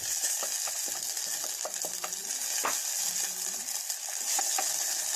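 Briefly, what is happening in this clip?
Molten plastic and engine oil sizzling in a very hot pan over a wood fire.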